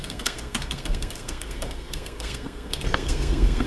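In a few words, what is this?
computer keyboard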